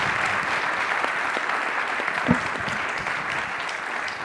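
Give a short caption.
An audience applauding in a hall.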